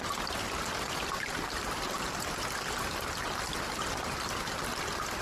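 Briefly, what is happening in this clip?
Steady rain falling on a lake: an even hiss of rainfall with many individual drops standing out as sharp ticks.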